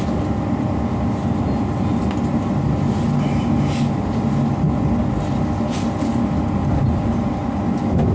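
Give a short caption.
Class 345 electric train running at speed, heard from inside the carriage.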